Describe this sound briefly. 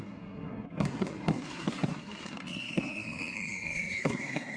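Fireworks display: aerial shells and comets going off in rapid clusters of bangs and crackling.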